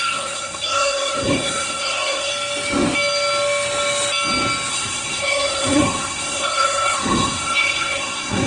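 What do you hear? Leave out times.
Reading & Northern 425, a 4-6-2 Pacific steam locomotive, starting a train.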